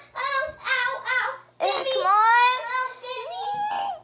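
A girl singing wordlessly in a high voice: a few short notes, then one long note that slides upward and holds from about two seconds in.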